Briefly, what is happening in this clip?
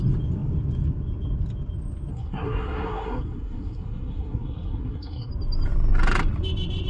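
City traffic heard through a car windscreen: a steady rumble of engines.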